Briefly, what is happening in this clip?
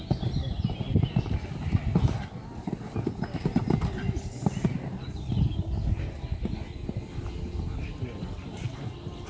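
Horses cantering on a sand arena: a continuous run of dull hoofbeats.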